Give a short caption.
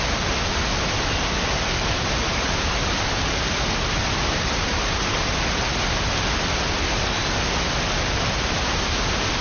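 Heavy rain falling steadily: an even, unbroken hiss, fullest in the low end, with no single drops or other sounds standing out.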